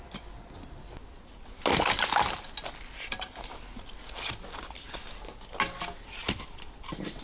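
A hoe scraping and chopping into dry, gravelly dirt, with a loud crunching scrape about one and a half seconds in and lighter scrapes and knocks after it. A dull thud comes near the end as a wooden log is stood upright on the ground.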